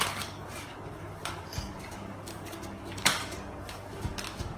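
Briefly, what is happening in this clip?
Scattered light knocks and taps, about six in all, over a low steady hum.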